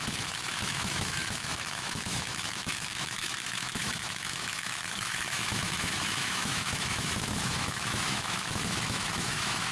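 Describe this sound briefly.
Temple fireworks going off in a dense, continuous barrage of crackling and many sharp bangs.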